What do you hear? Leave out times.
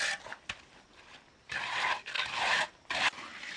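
Hand float rubbing over wet concrete as the surface is smoothed: a long continuous pass.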